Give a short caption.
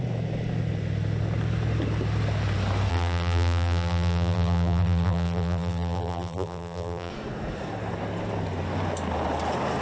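Mercedes-AMG G 63's twin-turbo V8 running steadily at low revs under load, with gravel and stones crunching under the tyres.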